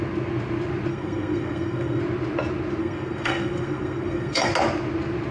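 A metal spoon clinking against the cookware while béchamel sauce is spooned out. There are a few sharp clinks in the second half, two of them in quick succession, over a steady low hum.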